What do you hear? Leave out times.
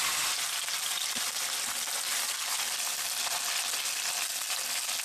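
Chicken thigh pieces sizzling in hot oil in a ceramic-coated frying pan as they brown.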